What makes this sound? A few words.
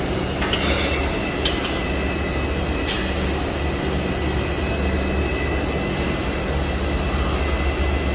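machinery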